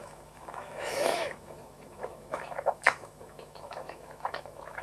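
Close-miked eating of creamy carbonara spaghetti: a slurp of noodles about a second in, then chewing with wet mouth smacks and clicks, the sharpest about three seconds in.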